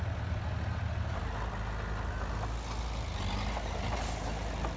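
Heavy diesel engine of a tipping dump truck running, then, after a change about one and a half seconds in, the diesel engine of a small Komatsu D20P crawler dozer running, with a few brief clanks.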